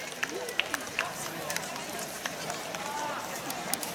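Athletics stadium ambience: faint distant voices over a steady background hum, with a few short sharp clicks.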